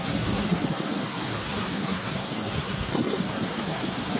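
Steady rushing background noise, even and unbroken, with no distinct event standing out.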